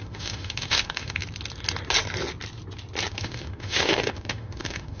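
Foil wrapper of a Panini Prizm football card pack crinkling in the hands and tearing open, a run of sharp crackles that is loudest about two seconds in and again around four seconds in.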